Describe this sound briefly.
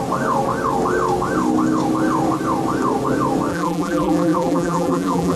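Police car siren on a fast yelp.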